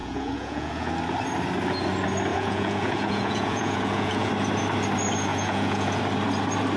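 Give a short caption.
Caterpillar D6R XL crawler bulldozer's diesel engine running steadily as the machine pushes dirt.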